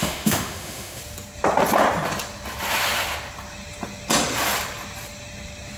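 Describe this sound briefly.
Metal engine parts and tools being handled during timing chain work: scattered knocks and clinks.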